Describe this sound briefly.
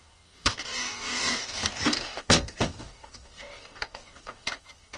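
Rustling and a series of knocks and clicks as a hand rummages in a small storage compartment and handles its little wooden door.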